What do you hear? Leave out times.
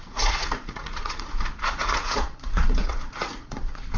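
Upper Deck hockey card packs being torn open and their wrappers crinkled: several separate spells of tearing and rustling, with quieter gaps of card handling between.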